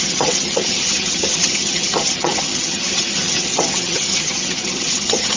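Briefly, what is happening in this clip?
Chopped onion and garlic sizzling in oil in a nonstick pan, stirred with a wooden spatula that taps and scrapes against the pan at irregular intervals.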